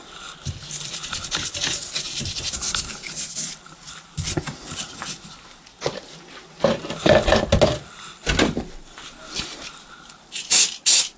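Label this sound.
spray can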